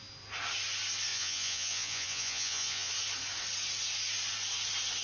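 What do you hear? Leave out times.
A dryer blowing a steady hiss of air over wet clipper blades to dry them, with a motor hum underneath.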